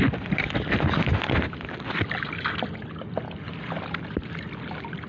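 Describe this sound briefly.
Water sloshing around a small wooden boat.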